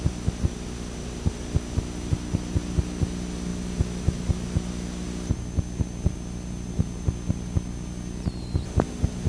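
Electrical hum from blank videotape playback, with irregular low pops about three or four times a second and a thin steady high whine that dips briefly in pitch about eight and a half seconds in.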